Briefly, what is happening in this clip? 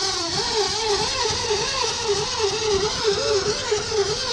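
IS-3 heavy tank's V12 diesel engine running loud.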